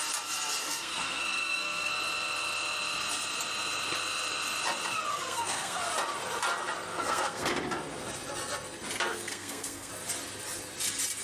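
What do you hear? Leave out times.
A circular saw on a roll forming line cutting steel P-beam tube, with a steady high whine.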